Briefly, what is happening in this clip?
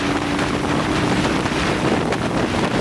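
Sport motorcycle cruising at road speed: heavy wind rush on the microphone over a faint, steady engine note that rises and falls slightly in pitch.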